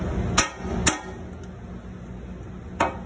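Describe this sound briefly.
Metal spatula striking a flat steel griddle while a dosa is chopped into pieces.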